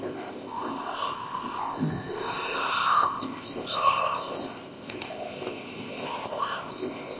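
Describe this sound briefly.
Black bear cubs crying from up a tree.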